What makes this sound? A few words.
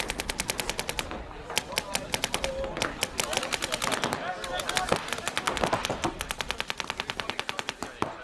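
paintball marker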